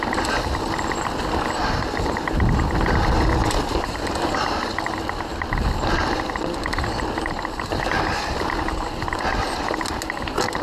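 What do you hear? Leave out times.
Mountain bike riding fast down dry dirt singletrack: steady tyre noise on the trail with frequent sharp clicks and rattles from the bike over roots and stones, and bouts of low wind rumble on the microphone.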